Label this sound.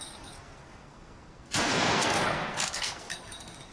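rifle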